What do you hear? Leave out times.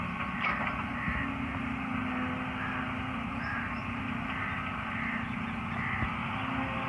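Diesel engines of a wheeled excavator and a tractor running steadily while the excavator loads soil into the trolley.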